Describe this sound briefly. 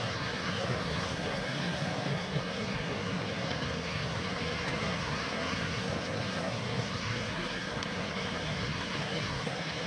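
Claas Xerion 4200 Saddle Trac tractor running steadily under load while pulling a Horsch Tiger cultivator through the soil.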